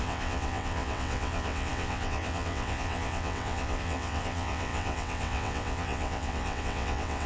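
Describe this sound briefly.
Turbocharged 1953 Rover Meteorite Mk204 18-litre V8 on its first run.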